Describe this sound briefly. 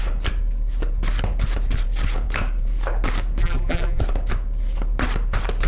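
A deck of tarot cards being shuffled by hand.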